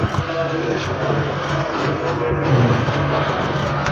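A vehicle engine running steadily at idle, a low even drone, with indistinct voices over it.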